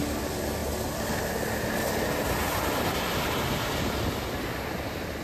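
Small ocean waves breaking and washing up a sandy beach, a steady rush of surf.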